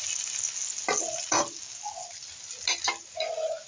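Oil sizzling in a metal kadai as a metal spatula scrapes and clinks against the pan several times, lifting out a well-fried fish head. The sizzle thins out toward the end.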